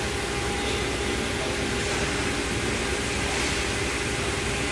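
Steady hum and hiss of running machinery or ventilation, with a faint steady whine, cutting off abruptly near the end.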